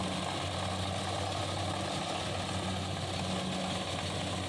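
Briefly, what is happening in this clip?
Kubota combine harvester's diesel engine and threshing mechanism running steadily under load while cutting rice: a continuous loud drone with a low hum, easing slightly as the machine moves off.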